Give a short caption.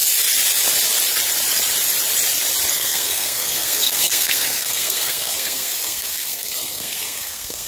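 Small sluff avalanche of loose snow sliding down a snow gully.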